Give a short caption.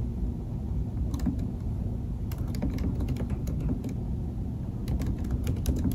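Typing on a computer keyboard: irregular runs of soft key clicks with short pauses between them, over a steady low background hum.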